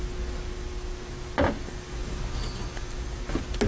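Two sharp clicks about two seconds apart, from hand work on the Corvette rear hatch's gas strut fitting and weatherstrip, over a low steady hum.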